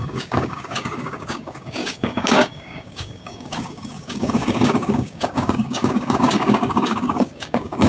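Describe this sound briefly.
Wax crayon scratching back and forth on thick paper in quick, dense hatching strokes, with a few sharp clicks.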